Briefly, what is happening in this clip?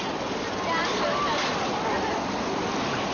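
Busy street noise: vehicle engines running amid many voices talking.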